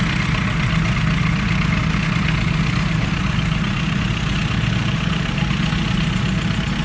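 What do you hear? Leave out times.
Massey Ferguson 135 tractor engine running steadily under load as it pulls a three-furrow plough.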